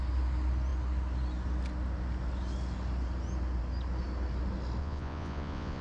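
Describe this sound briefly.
Road traffic noise.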